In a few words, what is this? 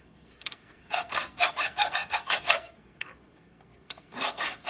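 file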